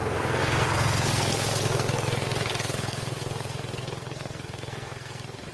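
A motorcycle passing close by, its engine note and rush swelling to the loudest about a second in, then fading steadily as it pulls away ahead.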